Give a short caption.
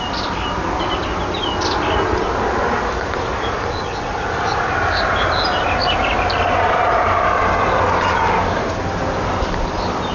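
Countryside hillside ambience.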